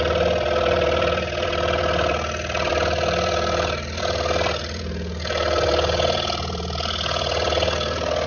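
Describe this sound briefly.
Pegas scroll saw running, its No. 3 blade cutting through a taped stack of thin wood: a steady motor hum under the rasp of the cut, which grows softer and louder as the piece is turned.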